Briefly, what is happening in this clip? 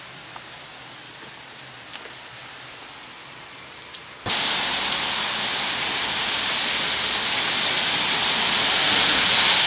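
Heavy rain pouring down in a steady hiss.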